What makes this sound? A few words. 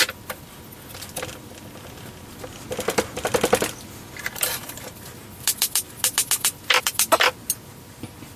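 wood scraping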